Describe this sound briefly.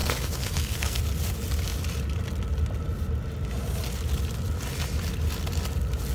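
Thin plastic food gloves crinkling and fried chicken crunching as it is eaten, in short irregular bursts. Under it runs a steady low hum inside the car.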